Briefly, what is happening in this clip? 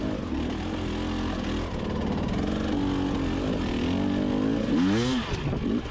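Enduro motorcycle engine heard from on board, revving up and down in quick, uneven throttle bursts while climbing a steep rocky slope.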